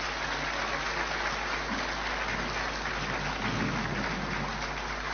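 Audience applauding steadily: a large crowd clapping in an even wash of sound.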